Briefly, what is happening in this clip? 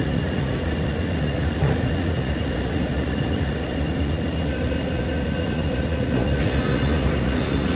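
Steady hum and hiss inside a Mumbai Metro MRS-1 car standing at a platform.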